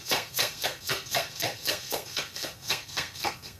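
A tarot deck being shuffled by hand: a quick, even patter of card strokes, about four a second, that grows fainter and stops near the end.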